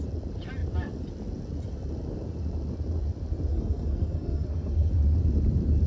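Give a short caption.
Car interior road noise while driving.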